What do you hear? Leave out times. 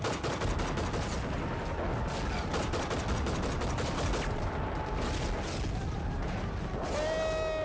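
Sustained rapid gunfire: a dense stream of rifle and machine-gun shots in quick succession.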